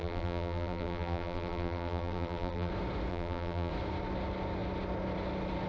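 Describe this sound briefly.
Yamaha Ténéré 700's 689 cc parallel-twin engine running at a steady cruise, a constant drone with no revving or gear changes.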